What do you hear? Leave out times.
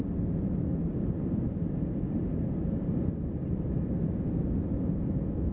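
Cabin noise of an Airbus A319 taxiing: a steady low rumble of the idling jet engines and the wheels rolling over the taxiway.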